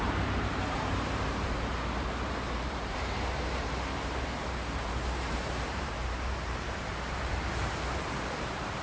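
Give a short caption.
Wind buffeting the microphone in a steady low rumble over the wash of small waves on a rocky shore.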